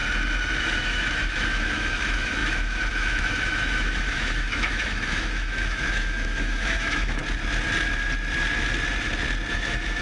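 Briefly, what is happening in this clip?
Palatov DP1e electric race car at speed: its electric motor gives a high whine that rises in pitch as the car accelerates and falls away under braking several times, over heavy wind rush on the microphone and tyre noise.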